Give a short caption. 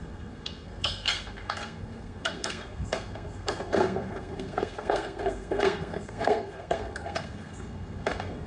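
Phillips screwdriver driving small metal screws into the collar of a pedestal fan's base: irregular metallic clicks and scraping as the screws are turned and tightened.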